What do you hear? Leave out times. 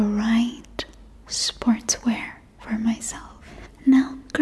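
A woman whispering close to the microphone.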